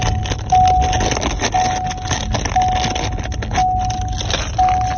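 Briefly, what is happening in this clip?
Plastic toy packaging crinkling and crackling as it is torn open and handled.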